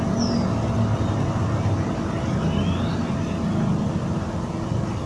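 Steady low background rumble with a thin steady tone that stops about three and a half seconds in, and a few faint short rising chirps.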